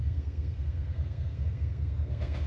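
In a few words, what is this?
train horn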